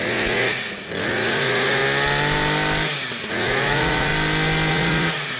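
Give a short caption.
Small Makita brush cutter engine of about 20 cc pull-started.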